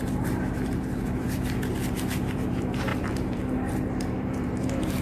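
Light rustling and small ticks of hands handling cloth and glove materials, over a steady low electrical hum.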